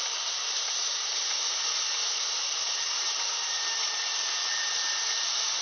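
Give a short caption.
A sawmill's large vertical band saw ripping lengthwise through a log.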